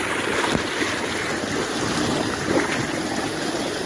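Irrigation water running fast and steadily along a small grassy channel into a flooded field: a constant rushing noise.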